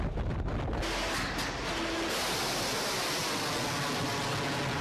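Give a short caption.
Missile launch: a sudden blast.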